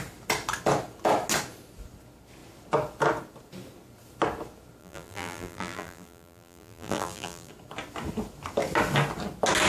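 Small plastic toy teacups, saucers and teapot being picked up and set down on a table: irregular light clicks and clacks, a few at a time, with a denser clatter near the end.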